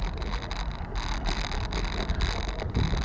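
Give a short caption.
Wind buffeting the microphone over a steady low rumble from the moving camera, with scattered small knocks and rattles.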